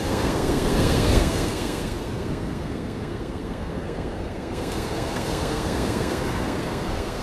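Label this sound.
ocean surf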